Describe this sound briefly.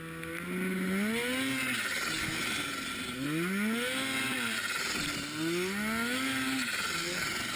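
Snowmobile engine revving up and down over and over as the sled works through deep powder.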